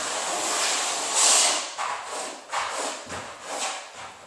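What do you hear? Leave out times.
Sheet vinyl flooring being unrolled and moved about on a bare subfloor: rubbing and scraping of the vinyl, with several loud thumps at irregular intervals as the roll is handled and set down.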